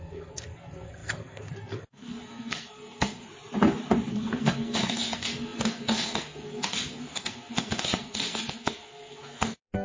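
Popcorn kernels popping inside a foil-pan stovetop instant popcorn pack on a gas burner: rapid, irregular sharp pops that are thickest from about three and a half to eight and a half seconds in, over a low steady hum.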